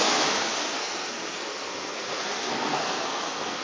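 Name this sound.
ocean waves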